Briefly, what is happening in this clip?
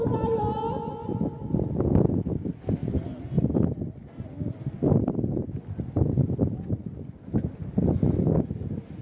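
Wind buffeting the phone's microphone in uneven gusts, with indistinct voices of people around.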